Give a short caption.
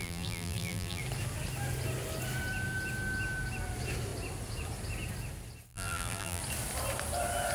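Birds singing.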